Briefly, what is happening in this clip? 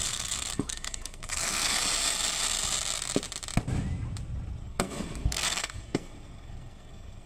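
Fireworks display: shells bursting with sharp bangs one after another, with stretches of crackling hiss between them.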